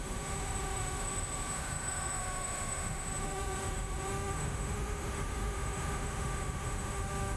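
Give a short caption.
Electric motor and propeller of an AXN Floater-Jet RC foam plane in flight, heard from a camera on the airframe.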